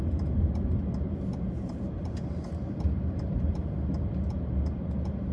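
Car driving slowly, heard from inside the cabin: a steady low engine and road rumble with a light tyre hiss.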